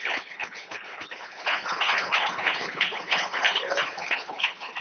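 Audience applauding, a dense patter of clapping that grows a little louder about one and a half seconds in.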